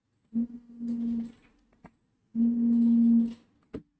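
A man's voice humming twice at a low, steady pitch, each hum lasting about a second, with a single click between them.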